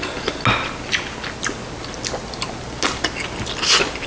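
Eating sounds: a spoon scoops rice and omelette from a bowl with a sharp clink about half a second in, followed by soft chewing and small mouth clicks.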